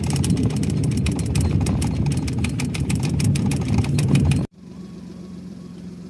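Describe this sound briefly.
Car running along a road, engine and tyre noise heard from inside the cabin.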